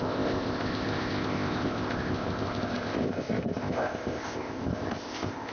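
ATV engine running steadily at low speed, with wind on the microphone. From about halfway, scattered ticks and clicks of gravel and grit thrown up around the wheels.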